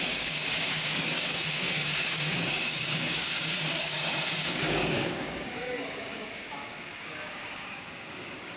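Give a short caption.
BOPP tape slitting and rewinding machine running, a steady mechanical hum under a high hiss.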